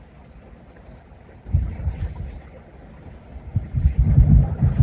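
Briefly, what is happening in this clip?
Wind buffeting the microphone in gusts.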